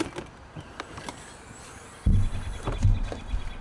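The rear door of an Alu Cab canopy camper being unlatched and opened: a few light clicks of the latch and handle, then, from about halfway, a loud low rumble for nearly two seconds as the door swings up on its gas springs.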